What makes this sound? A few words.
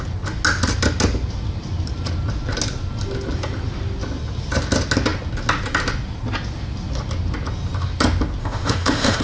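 power drill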